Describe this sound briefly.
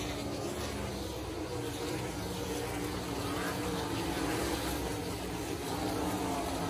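A field of 410 sprint cars racing on a dirt oval, their 410-cubic-inch methanol V8 engines running together in one continuous loud sound that swells and eases in waves as the pack goes by.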